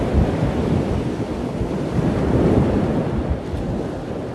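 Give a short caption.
Surf washing onto a beach, with wind buffeting the microphone.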